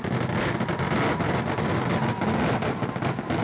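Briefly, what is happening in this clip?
Kerala temple-festival fireworks (vedikettu).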